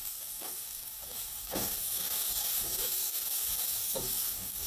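Steel spoon and ladle stirring and scraping boiled black urad dal in a stainless steel pot, with a sharp clink of metal on metal a little under two seconds in, over a light sizzle from the hot pan.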